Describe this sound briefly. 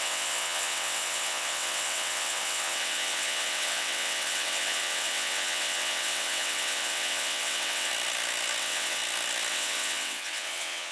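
Hilti TE 14 rotary hammer drilling into granite with a carbide bit: a short burst, a brief stop.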